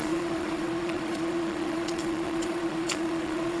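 Steady background hum of electrical or fan-cooled bench equipment: one unchanging tone over a soft hiss, with a few faint ticks.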